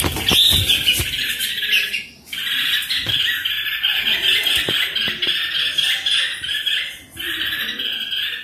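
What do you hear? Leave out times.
Red-whiskered bulbuls chirping in a rapid, continuous chatter, broken by two short pauses.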